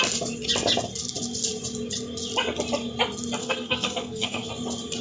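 Chickens clucking softly in short calls, mostly in the first second, among scattered light clicks, over a faint steady hum.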